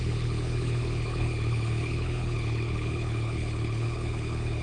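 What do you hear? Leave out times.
Yamaha Tracer 9 GT's three-cylinder crossplane-crank engine idling steadily just after being started.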